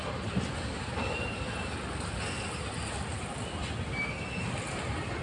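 Freight train's covered goods wagons rolling past: a steady rumble of wheels on rail, with a few brief faint wheel squeals.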